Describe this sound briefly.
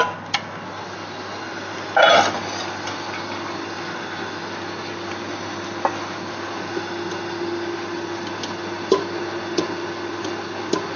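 Stand mixer running with a steady low hum as its beater works butter, sugar and egg into cake batter in a stainless-steel bowl.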